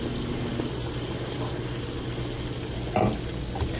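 Broth poured from a plastic measuring jug into a rice cooker pot of dry yellow rice: a soft, steady pour. A brief thump about three seconds in.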